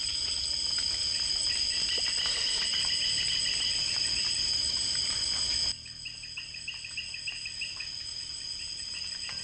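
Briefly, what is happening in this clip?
Night chorus of tropical forest insects: two steady, high-pitched buzzing tones with another insect's rapid chirping trills coming and going, over a low rumble.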